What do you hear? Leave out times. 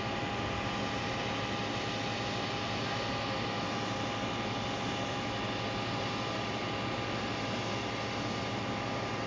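Steady turbine whine over a constant rushing noise, as of the auxiliary power unit running on a parked Boeing 737. It holds several steady whining tones, one of them very high, without change throughout.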